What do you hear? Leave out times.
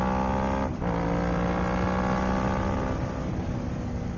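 Motorcycle engine under the opening.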